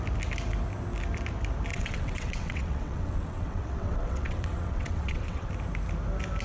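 TV remote control buttons clicking in several short runs of quick presses, over a low steady hum.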